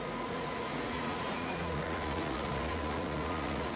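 Cardboard sorting conveyor and recycling-plant machinery running: a loud, steady mechanical din with a thin steady tone through it, and a low rumble that grows stronger about two seconds in.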